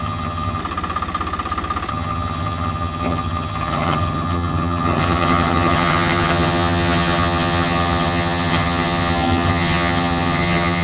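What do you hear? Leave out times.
Swaraj 744 FE tractor's three-cylinder diesel engine running steadily under load as it drives a rear rotavator through a flooded paddy field, puddling the mud.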